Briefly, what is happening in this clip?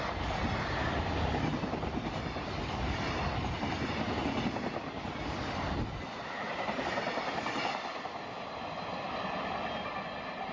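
A JR Freight EF210 electric locomotive and its freight train pass close by, with a dense rolling rumble and a steady clickety-clack of wheels over rail joints.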